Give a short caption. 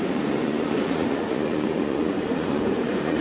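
Freight train of pressurised gas tank wagons rolling past close by: a steady rumble and rattle of steel wheels on the rails, with the clack of wheels over rail joints.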